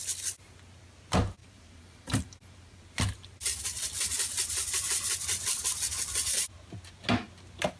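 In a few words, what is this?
knife sharpening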